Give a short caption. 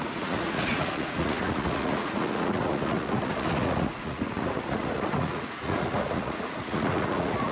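City bus on the move, heard from inside.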